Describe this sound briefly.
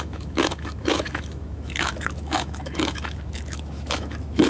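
Close-miked chewing of a mouthful of food.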